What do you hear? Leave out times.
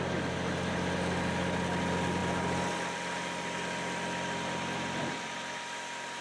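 A diesel engine idling with a steady low hum.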